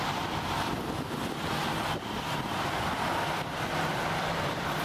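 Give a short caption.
Steady road traffic noise with wind on the microphone.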